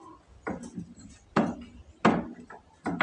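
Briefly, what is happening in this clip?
Kitchen knife chopping down onto a wooden cutting board, about seven sharp, unevenly spaced strokes.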